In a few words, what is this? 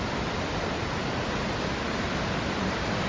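waterfall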